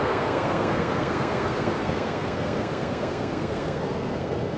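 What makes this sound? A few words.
ocean waves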